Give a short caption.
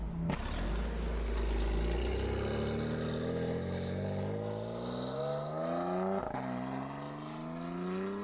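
BMW M2 Competition's S55 twin-turbo straight-six, with catless downpipes and the stock muffler, accelerating hard in several pulls, its pitch climbing and dropping back at each upshift.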